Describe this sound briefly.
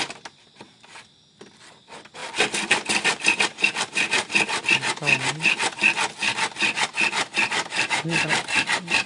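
Small hand saw cutting across a green bamboo stem with quick back-and-forth strokes. A few scattered strokes come first.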